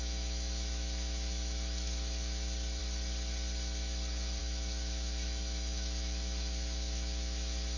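Steady electrical mains hum with a faint hiss, and nothing else standing out.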